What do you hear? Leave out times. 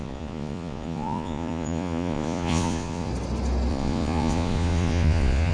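City street traffic: vehicles driving past.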